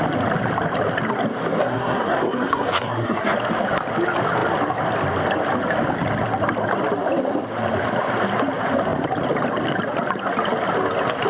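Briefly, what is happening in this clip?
Underwater noise on a scuba dive: a steady, muffled rushing and gurgling of water, picked up through the sealed body of a waterproof compact camera.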